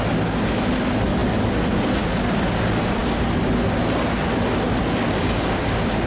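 A boat engine running steadily under a constant wash of water and wind noise.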